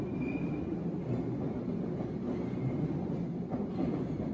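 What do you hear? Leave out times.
Bakerloo line tube train pulling out and running into the tunnel: a steady rumble of wheels on rail.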